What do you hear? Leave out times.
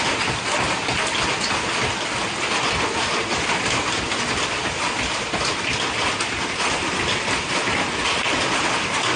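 Heavy rain falling steadily, a dense patter of drops.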